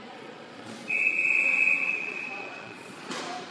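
Referee's whistle: one long, steady, shrill blast lasting about a second, signalling a stoppage in play, followed by a sharp clack near the end.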